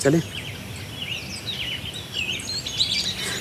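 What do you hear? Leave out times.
Small birds chirping and twittering, many short rising and falling calls overlapping throughout.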